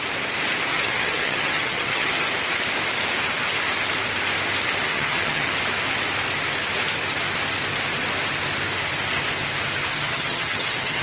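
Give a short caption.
Heavy rain falling steadily, with a diesel locomotive hauling a passenger train approaching and passing.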